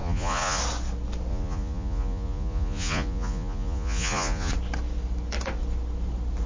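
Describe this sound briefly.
Tarot cards being handled and dealt face-down onto a cloth-covered table: irregular soft snaps, flicks and slides of the cards, over a steady low hum.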